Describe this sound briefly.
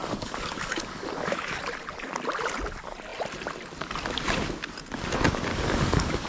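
Wind buffeting the microphone, rising and falling, with clothing rustle and light splashing of shallow lake water as a brown trout is held in the water and released.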